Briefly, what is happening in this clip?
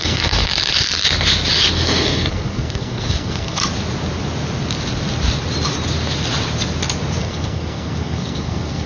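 Scratching and picking at flaky skin, lifting dry dandruff scales of seborrheic dermatitis. Small scattered crackles.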